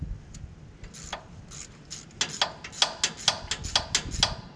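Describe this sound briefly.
Hand tools working on a metal fitting of a truck's fuel system: sharp metallic clicks and knocks.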